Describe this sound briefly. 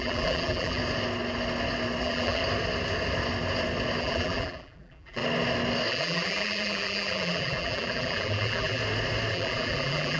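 Countertop blender with a glass jar running at full speed, blending tomatoes, chilies and herbs with water into a sauce.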